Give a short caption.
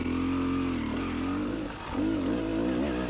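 Dirt bike engine revving up and down as the throttle is worked over rocky trail, its pitch rising and falling repeatedly.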